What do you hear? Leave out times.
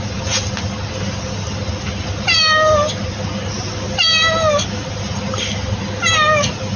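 Domestic cat meowing repeatedly.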